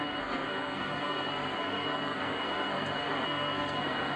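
Steady machine hum with a constant thin high whine, broken only by a few faint ticks of handling.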